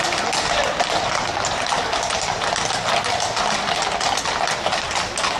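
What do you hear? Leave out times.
Hooves of several horses clip-clopping steadily, many steps overlapping, as a horse-drawn coach and its escort arrive.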